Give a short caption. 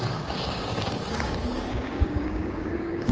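Electric unicycle rolling along a gravel track: steady tyre noise on loose gravel with wind on the microphone and a few small clicks.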